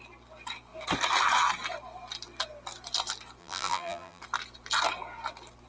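Foil baseball-card pack wrappers being torn open and crinkled by hand, in a string of short crackling bursts, with a light knock about half a second in.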